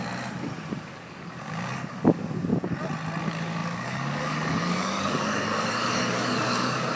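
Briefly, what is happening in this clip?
Off-road 4x4 engine revving up hard again and again as the truck tries to climb a steep muddy bank, the pitch rising with each push and dropping back. In two stretches the engine is joined by a rapid clatter of knocks as the truck bounces and scrabbles on the slope.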